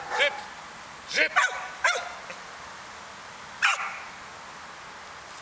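Entlebucher mountain dog barking in short sharp barks: a quick group of about three about one and a half seconds in, then one more about three and a half seconds in.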